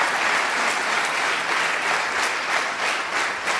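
Theatre audience applauding, a dense wash of clapping that thins in the second half into more distinct separate claps as it dies down.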